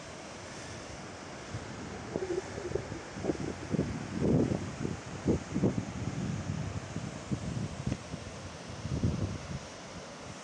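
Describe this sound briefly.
Wind buffeting a phone microphone over a steady hiss.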